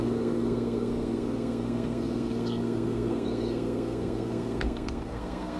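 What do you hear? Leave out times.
Beechcraft A36 Bonanza's six-cylinder piston engine and propeller droning steadily in flight, slowly fading.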